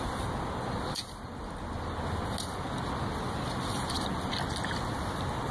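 Steady outdoor background noise with wind on the microphone, broken by two sharp clicks about a second and a half apart, the first about a second in.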